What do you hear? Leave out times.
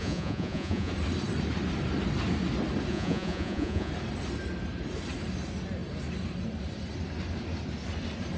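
Freight train of covered grain hopper cars rolling past a grade crossing: a steady rumble with the clack of wheels on the rails.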